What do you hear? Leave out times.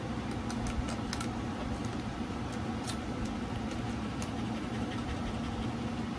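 Light clicks and taps as the parts of a cheap tripod are handled during assembly, over a steady low hum.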